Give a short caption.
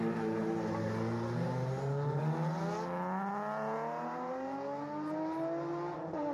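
Rally car engine accelerating hard, its pitch climbing and dropping again and again as it shifts through the gears.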